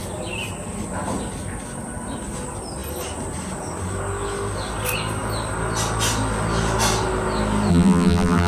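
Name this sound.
vehicle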